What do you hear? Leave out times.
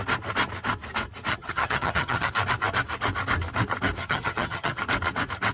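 A piece of coconut grated on a stainless steel box grater, in quick, steady rasping strokes.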